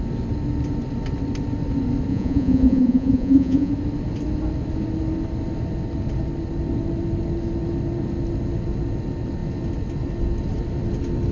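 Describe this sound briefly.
Cabin noise inside an Airbus A321neo taxiing on the ground: a steady rumble with the hum of its Pratt & Whitney PW1100G geared turbofans.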